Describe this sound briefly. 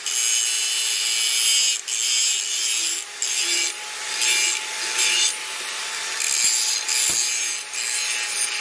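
Electric angle grinder grinding the steel of a leaf-spring machete blade.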